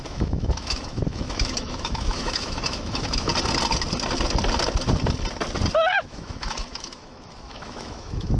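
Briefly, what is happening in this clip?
Mountain bike rolling fast down a dirt trail: tyres crunching over dirt and the bike rattling over bumps, with wind on the microphone.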